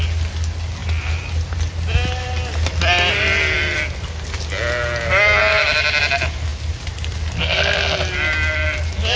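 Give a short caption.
A flock of Zwartbles ewes bleating again and again, many wavering calls one after another and sometimes overlapping, as they call for their feed.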